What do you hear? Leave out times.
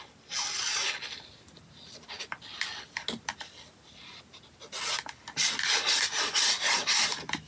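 A squeezy liquid-glue bottle's nozzle hisses and scratches as it is drawn along the edges of a card panel, laying down glue in short strokes.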